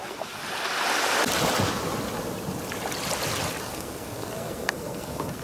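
Small waves washing onto a sandy beach, with a wave rushing in about a second in, and wind buffeting the microphone.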